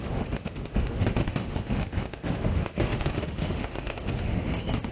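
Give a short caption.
Fireworks finale barrage: many shells bursting at once in rapid, overlapping bangs and crackling.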